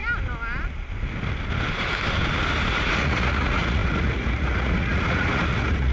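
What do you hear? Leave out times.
Wind buffeting the microphone over the engine and road noise of a Honda SH300 single-cylinder scooter riding along, rising and falling with speed.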